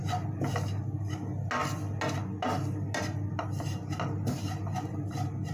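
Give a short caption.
Wooden spatula stirring grated coconut as it dry-roasts in a metal pan, with irregular scrapes and taps against the pan. A steady low hum runs underneath.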